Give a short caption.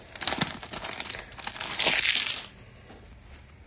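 Foil trading-card pack wrapper of 2023 Panini Absolute Football being crinkled and torn open by hand.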